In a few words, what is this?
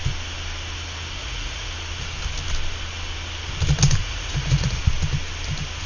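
keyboard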